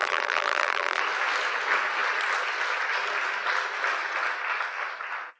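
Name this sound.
applause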